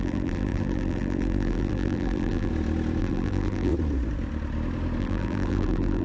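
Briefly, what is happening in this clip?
Kawasaki Z750's inline-four through an SC-Project exhaust idling steadily.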